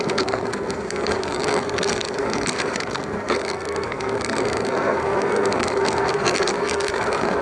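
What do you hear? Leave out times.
Road noise of a bicycle riding, picked up by a bike-mounted camera: a steady hum of tyres and moving air, with frequent small clicks and rattles from bumps in the road surface.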